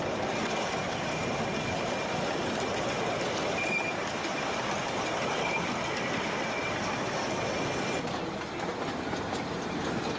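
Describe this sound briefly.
Cars of a 15-inch gauge ride-on railway rolling along the track, a steady rumble and clatter of small steel wheels on rail.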